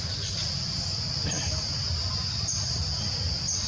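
Steady high-pitched drone of insects such as cicadas or crickets, with short high chirps about once a second and a low rumble underneath.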